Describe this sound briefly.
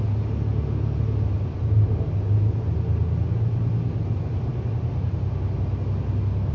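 Steady low rumble of a 2011 NABI 40-foot transit bus under way, its Cummins ISL9 inline-six diesel running through a ZF Ecolife automatic transmission, heard from inside the cabin.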